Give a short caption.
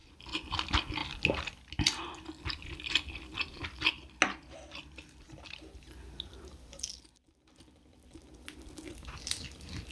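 Close-miked eating of spicy stir-fried instant noodles: wet chewing throughout, broken by several louder slurps.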